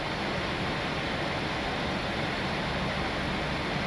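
Steady rushing noise of an airliner's flight deck in cruise: airflow and air-conditioning hiss over a low rumble.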